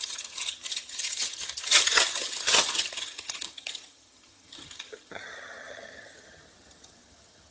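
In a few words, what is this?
foil wrapper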